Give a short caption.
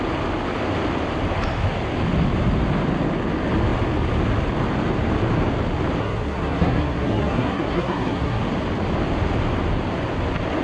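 Microburst storm wind blowing hard across a sailboat's cockpit, buffeting the microphone, with rushing waves, steady throughout.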